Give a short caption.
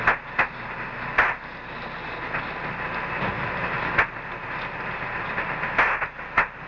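Radio static from the Apollo air-to-ground communications channel.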